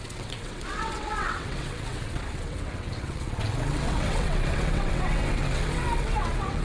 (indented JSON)
{
  "title": "Qingtan Rd., Luodong Township - the traditional market",
  "date": "2013-11-07 09:15:00",
  "description": "Rainy Day, The traffic sounds, Walking through the traditional market, From the indoor to the outdoor market markett, Zoom H4n+ Soundman OKM II",
  "latitude": "24.67",
  "longitude": "121.77",
  "altitude": "15",
  "timezone": "Asia/Taipei"
}